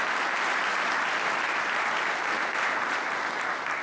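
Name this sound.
applause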